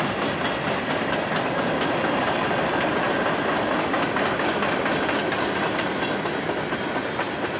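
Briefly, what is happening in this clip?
A long freight train's boxcars and centerbeam flatcars rolling past: a steady rumble and clatter of steel wheels on rail, with a clicking of wheels over the rail joints.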